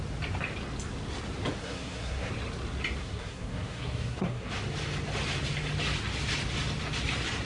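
Close-miked eating sounds: a few small clicks and taps of food being handled, then from about four and a half seconds in steady fine crackly chewing, over a low hum.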